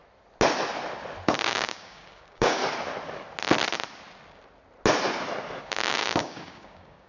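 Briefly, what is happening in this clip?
One Bad Mother In Law 500 gram fireworks cake firing its shots in succession.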